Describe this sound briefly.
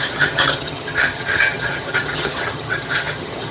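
Cardstock being handled and folded by hand.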